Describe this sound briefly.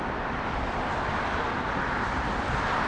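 Steady outdoor rushing noise with a low rumble underneath, without any distinct event.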